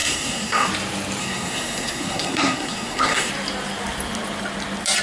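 Marinated chicken pieces sliding from a steel bowl into a pan of hot oil and sizzling, with several sharp clinks of the steel bowl against the pan as it is scraped out.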